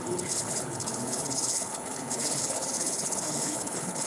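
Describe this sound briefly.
Wood spinning on a lathe with a turning tool or abrasive held against it: a steady high hiss, broken off briefly a few times as the contact is lifted.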